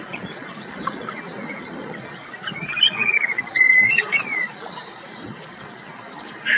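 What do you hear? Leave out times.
Mixed flock of shorebirds calling: grey plovers, red knots, godwits and turnstones.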